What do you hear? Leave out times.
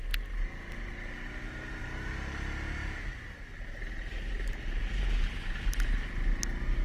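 Yamaha Grizzly ATV on tracks.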